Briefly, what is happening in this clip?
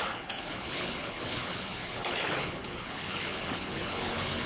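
Remote-control toy truck knocking against the wooden pallets it is driving over.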